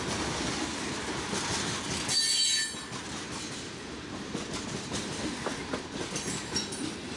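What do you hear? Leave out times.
Freight cars (covered hoppers and tank cars) rolling past, with the steady noise of steel wheels on rail and a running clickety-clack over the rail joints.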